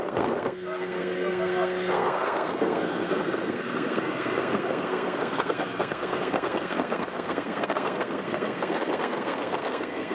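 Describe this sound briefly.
A 30 hp outboard motor running at a steady high speed on a small speedboat, with wind buffeting the microphone and water rushing.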